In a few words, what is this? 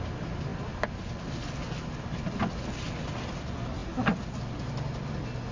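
market ambience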